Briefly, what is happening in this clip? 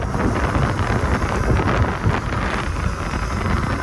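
Wind buffeting the microphone, with road and tyre noise from a moving electric dirt bike.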